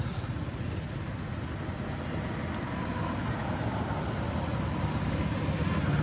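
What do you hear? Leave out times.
Steady low rumble of road traffic and engines, swelling louder a couple of times.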